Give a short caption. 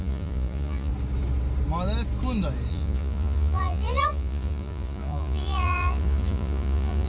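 Pickup truck engine running unevenly at low revs, with one rise and fall in revs and a few short beeps.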